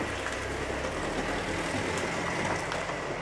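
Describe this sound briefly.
Jawa two-stroke motorcycle engine running steadily, with a few light clicks over it.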